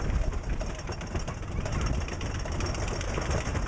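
Roller coaster train running along its track with a loud, continuous rattling clatter over a heavy low rumble.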